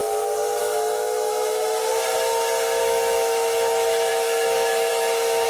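Steam locomotive whistle blowing one long, loud blast, a chord of several tones over a rush of steam, lifting slightly in pitch about one and a half seconds in. It is the departure signal for the train setting off.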